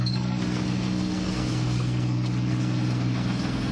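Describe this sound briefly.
Clayson 1545 combine harvester's engine running steadily at working speed as the machine moves.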